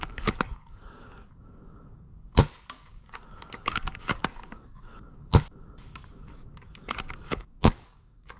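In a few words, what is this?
airsoft rifle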